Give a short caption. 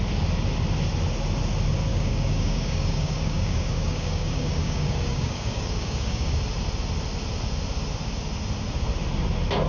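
Dump truck's engine running steadily while its raised bed tips out a load of sand.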